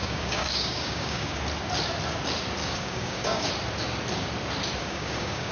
Maribor, Zitna ulica - rain tunnel resonance
strange metallic effects as the falling rain resonates in a carport tunnel into a new building's countryard
Maribor, Slovenia